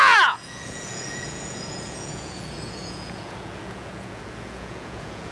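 A woman's loud, high-pitched shout, cut off about half a second in, followed by a steady low background rumble of street traffic.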